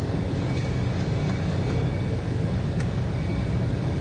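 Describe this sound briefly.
Steady in-flight cabin drone of an Embraer E190, heard inside the cabin by the window over the wing: the rumble of its General Electric CF34-10E turbofans and the airflow, with a faint steady high whine above it.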